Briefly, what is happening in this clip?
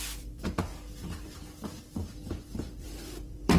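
Hands patting and pressing a slab of butter-layered pastry dough flat on a floured countertop: irregular soft thumps.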